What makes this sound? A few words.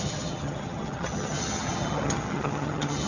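SCBA regulator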